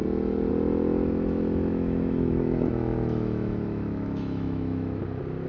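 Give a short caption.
Ducati Monster 1200S's 1198 cc L-twin engine heard onboard while riding.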